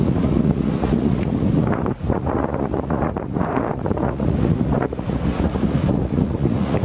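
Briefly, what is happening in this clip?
Steady wind buffeting the microphone, mixed with the rush of floodwater surging through a breach in a road embankment.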